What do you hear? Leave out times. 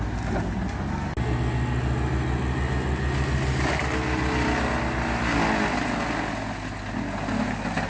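Bobcat T300 compact track loader's diesel engine running under load, driving a Timber Axe forestry mulcher head as it chews through brush and saplings.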